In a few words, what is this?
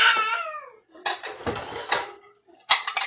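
spoon and pan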